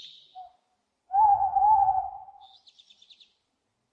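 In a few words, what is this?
animals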